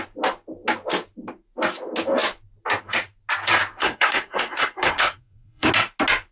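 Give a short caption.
Small magnetic balls clicking and clacking as strips and blocks of them are snapped together and pressed onto a flat panel.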